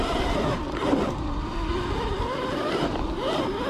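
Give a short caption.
Electric mini pit bike's motor whining, its pitch rising and falling over and over with the throttle, over rumbling tyre and ground noise on a rough dirt trail.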